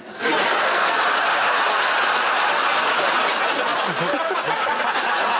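Studio audience laughing, starting about half a second in and fading out near the end.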